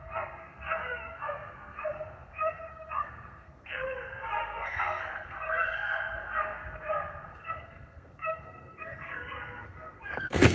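A pack of beagles baying on a rabbit's track, many short calls in quick succession as the hounds stay on the scent. About 10 seconds in, a loud rustle of dry grass and brush close to the microphone covers them.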